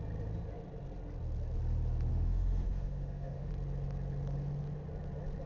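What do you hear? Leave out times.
Peterbilt 379 semi truck's diesel engine heard from inside the cab as the truck drives across the yard.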